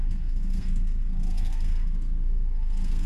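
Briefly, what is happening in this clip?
Interior of an Ikarus E91 city bus on the move: a loud, steady low rumble of engine and road noise.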